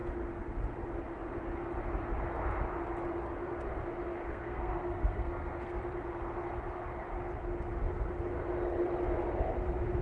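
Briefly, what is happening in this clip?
Four General Electric CF6 turbofans of a Boeing 747-400 running at taxi power: a steady whine over a low rumble.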